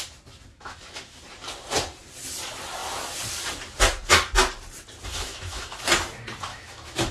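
A cardboard shipping box torn open by hand: cardboard and packing tape ripping, with a rough tearing stretch near the middle. Several sharp knocks and thumps from the box being handled on a hard floor, the loudest a quick cluster a little past halfway.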